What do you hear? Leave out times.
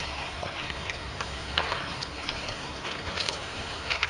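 Kayak paddling.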